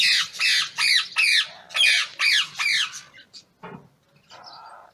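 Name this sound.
parakeet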